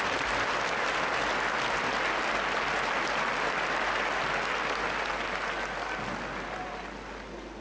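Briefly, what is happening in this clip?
Large arena crowd applauding.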